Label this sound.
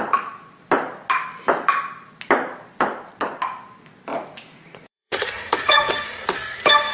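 ping-pong ball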